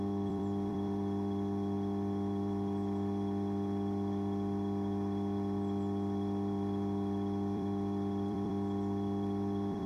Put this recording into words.
recorded between a big transformer and a few mobile containers attached to the university building. you can hear the transformer on the left side and a hissing sound coming from the containers on the right side (roland r-07)